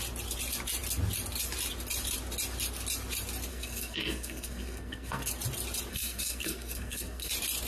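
Wooden rolling pin rolling out dough on a granite countertop: a run of quick, light clicks and taps, with a few louder knocks about four, five and a half and nearly seven seconds in.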